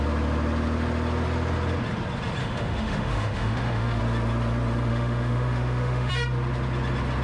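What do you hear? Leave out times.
Truck under way on the road, heard from under the chassis next to the spinning drive shaft: a continuous rumble of drivetrain and tyres with a low engine drone that shifts in pitch in steps several times.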